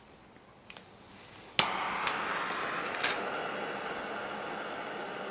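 Small handheld butane torch lit with a sharp click about two seconds in, then the steady hiss of its flame, with a few lighter clicks over the next second and a half. The flame is used to melt the end of a silver wire into a ball.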